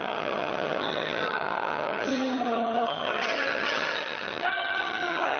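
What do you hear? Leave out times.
Indoor field hockey play in a sports hall: sharp, irregular knocks of sticks striking the hard ball, each echoing in the hall, with voices calling out.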